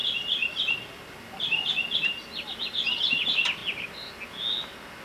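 Small birds chirping: quick runs of short, high notes in three bursts, then two longer single notes near the end.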